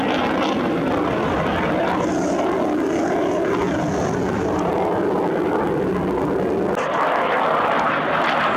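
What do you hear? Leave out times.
Eurofighter Typhoon jet fighter flying overhead.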